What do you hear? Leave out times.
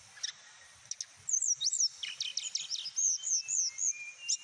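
Male hill blue flycatcher (Cyornis banyumas) singing: a run of varied high whistled phrases and fast trills, coming in bursts with short pauses between them.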